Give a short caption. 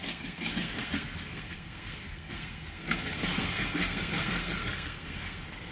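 Covered hopper cars of a freight train rolling past, steel wheels clacking over the rail joints with a continuous rumble that swells and dips as each car goes by.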